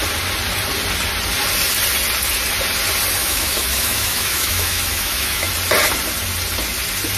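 Sliced cabbage frying in undrained bacon and sausage fat in a large pan, a steady sizzle as a metal spoon stirs and turns it. One sharp knock about two-thirds of the way through.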